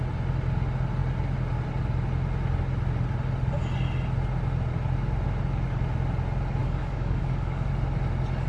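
Camaro's air conditioning blowing steadily inside the car cabin, an even rushing noise with a steady low hum underneath.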